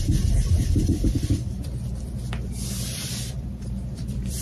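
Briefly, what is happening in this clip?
Whetstone rubbed back and forth over the flat back of a drawknife blade, flattening and polishing it for sharpening.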